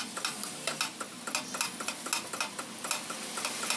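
Shop press working the rubber tube bush in a 2010 Toyota Corolla GLi's rear axle arm: a run of rapid, irregular clicks and crackles over a steady low hum.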